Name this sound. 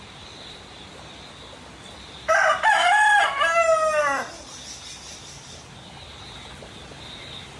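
rooster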